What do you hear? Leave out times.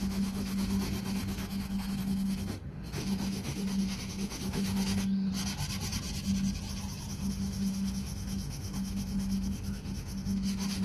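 Coloured pencil shading on paper: quick back-and-forth scratching strokes, broken by a few short pauses, over a steady low hum.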